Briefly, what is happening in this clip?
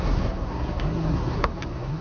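Steady low hum of idling traffic, heard from inside a small car stopped in a queue.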